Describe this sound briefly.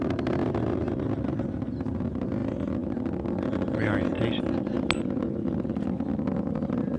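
Steady low rocket-motor rumble from the Orion test capsule's launch abort system firing, heard from the ground, with a few sharp clicks over it.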